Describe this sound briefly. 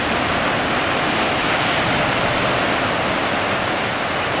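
Sea surf washing and breaking over rocks along a rocky shore, rising and easing in slow surges. Wind buffets the microphone a couple of times.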